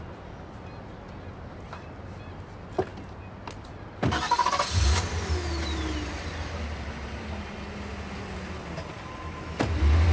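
A car engine starting about three and a half seconds in and then running with a steady low hum. Near the end a car door shuts with a sharp thud and the engine gets much louder as the car pulls away.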